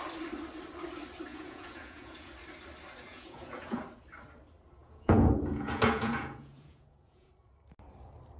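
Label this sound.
toilet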